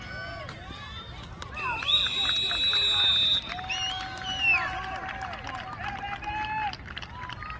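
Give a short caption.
Spectators' voices shouting along the sideline during a youth football play.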